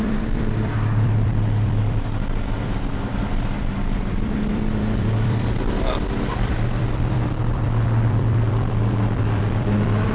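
Cabin drone of a Seat Arosa's swapped-in turbocharged 1.8T four-cylinder engine (GT28 turbocharger) cruising at steady revs, with road noise. The pitch holds constant throughout, with no revving or gear changes.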